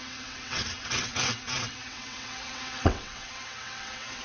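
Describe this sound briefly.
A flexible-shaft rotary tool (Dremel) with an egg-shaped burr runs steadily and grinds in two spells against the aluminium intake port of an Echo CS-670 chainsaw cylinder, roughing the port surface.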